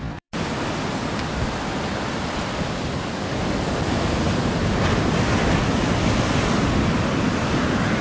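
Sea surf washing onto the beach, a continuous rushing noise with wind on the microphone, growing a little louder about halfway through.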